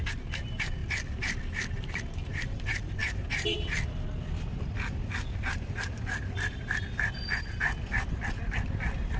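Rapid, rhythmic scraping of a broad knife blade against the side of a clown knife fish (chital) as its scales are stripped off, about four rasping strokes a second with a brief pause about three and a half seconds in. A steady low background rumble runs underneath.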